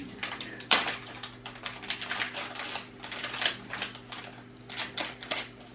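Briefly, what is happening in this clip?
Packaging crinkling and crackling in the hands as a small packet is handled and opened: a quick run of sharp crackles.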